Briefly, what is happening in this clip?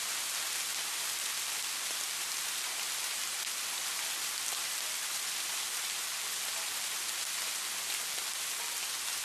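Steady, even hiss, strongest in the high range.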